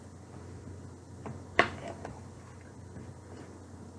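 A metal fork clicking against a black plastic TV dinner tray: a few sharp clicks about halfway through, one much louder than the rest.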